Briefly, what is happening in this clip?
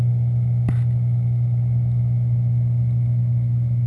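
Steady low electrical hum of an aquarium pump running, heard through the water by a submerged camera.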